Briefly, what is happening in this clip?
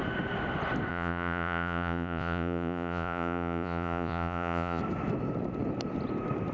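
Airbus A318 jet airliner's turbofan engines on the landing rollout: a steady roar with a whine that slowly falls in pitch as the engines spool down.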